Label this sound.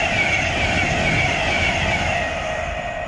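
passing train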